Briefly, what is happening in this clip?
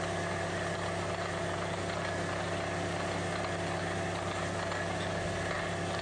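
A water-well drilling rig's engine running steadily, a constant even hum that does not change in speed.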